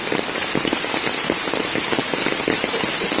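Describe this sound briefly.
Steady rain falling on trees and undergrowth, with many separate drops striking close by, over a steady high thin whine.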